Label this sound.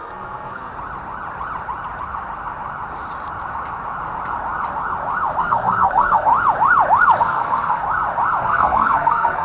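siren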